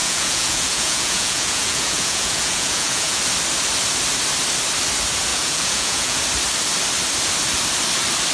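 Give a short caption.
Wachirathan Waterfall in heavy flow, pouring down a tall rock face: a steady, unbroken rush of falling water.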